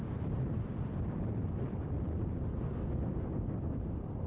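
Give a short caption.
Wind rushing over the camera microphone in paraglider flight: a loud, steady rumble of wind noise, heaviest in the low end.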